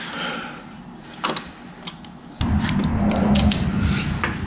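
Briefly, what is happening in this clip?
Scattered light clicks and ticks of hand work on a motorcycle's rear turn-signal assembly.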